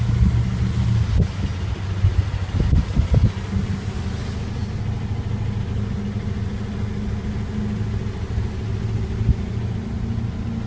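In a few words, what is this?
car engine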